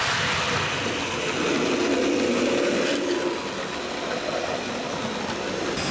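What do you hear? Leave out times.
H0-scale model trains running on a large layout: a steady whirr of small motors and wheels on track.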